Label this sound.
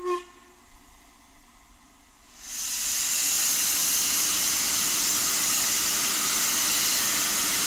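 steam locomotive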